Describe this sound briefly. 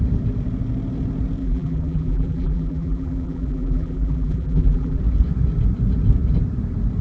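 Car cabin noise while driving: a steady low rumble of engine and tyres on the road.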